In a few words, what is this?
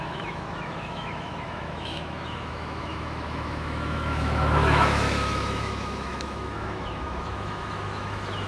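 vehicle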